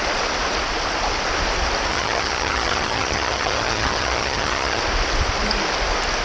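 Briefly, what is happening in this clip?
Shallow rocky brook running over stones in riffles: a steady, even rushing of water, with a few brief low rumbles.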